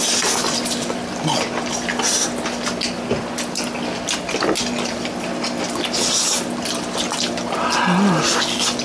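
Close-up eating sounds: wet chewing and mouth smacking with short sharp clicks, as people bite into and chew fried chicken and palabok noodles.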